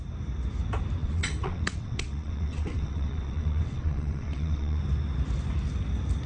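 A handful of sharp, irregular knocks and taps as a wooden utensil works a metal pot over an open fire, over a steady low rumble.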